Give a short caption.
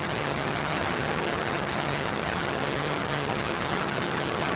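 Steady rush of Goðafoss waterfall and its churning plunge pool of white water.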